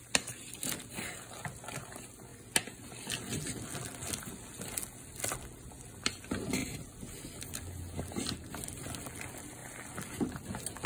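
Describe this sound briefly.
Pot of crawfish boil at a rolling boil: steady bubbling with irregular sharp pops and clicks throughout.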